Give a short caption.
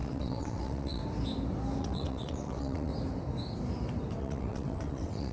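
Small birds chirping in short, high calls scattered throughout, over steady low background noise.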